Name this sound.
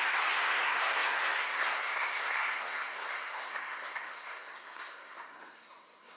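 applause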